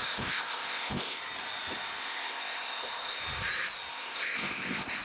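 Cordless handheld vacuum cleaner running steadily with a high whine as it sucks mosquitoes off bedsheets, with a brief knock about a second in. It winds down near the end.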